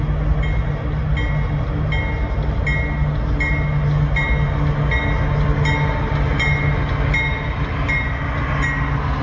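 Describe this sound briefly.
Loaded freight train passing.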